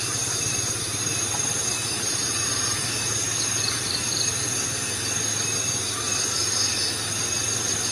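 A chorus of insects chirring, high-pitched and pulsing evenly a little more than once a second, over a low steady hum.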